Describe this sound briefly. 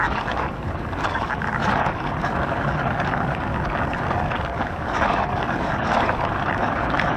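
Oxelo Town 9 EF V2 kick scooter rolling along a paved path: a steady rolling noise from its small hard wheels, with short knocks and rattles here and there as it goes over bumps.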